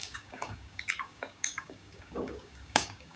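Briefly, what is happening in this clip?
Biting into and chewing a chocolate-coated ice cream bar: irregular small crackles and clicks of mouth sounds.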